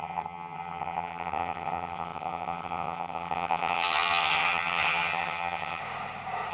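Electric train passing through a station at speed: steady running noise with a whine, and a rushing hiss that swells about three and a half seconds in as the cars go by. The sound cuts off suddenly near the end.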